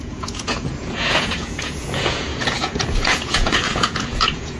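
A soft rustle about a second in, then a quick run of light clicks and taps: handling noise as things are moved about.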